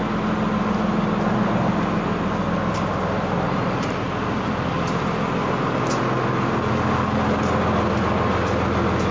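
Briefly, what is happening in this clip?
City street ambience: a steady low hum of vehicle engines and traffic.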